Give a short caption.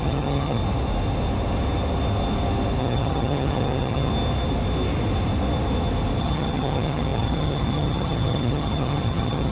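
Bombardier Innovia APM 200 people-mover train heard from on board as it runs along its guideway.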